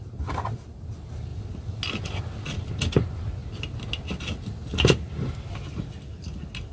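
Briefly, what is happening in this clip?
Metal parts of an old Salter spring milk scale's mechanism clicking, clinking and scraping as it is taken apart by hand, with a few sharper knocks scattered through, over a low steady hum.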